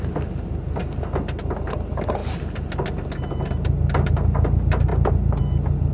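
Car engine idling, a low steady hum that grows louder about three and a half seconds in, with scattered raindrops ticking irregularly on the roof and windshield, heard from inside the car.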